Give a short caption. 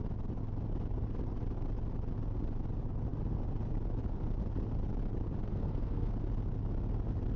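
Harley-Davidson Sport Glide's V-twin engine running at a steady highway cruising speed: a constant low drone under an even rush of road noise.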